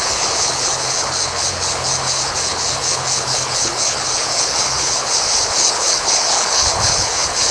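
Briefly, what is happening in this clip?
Crickets chirping in a continuous, fast-pulsing trill.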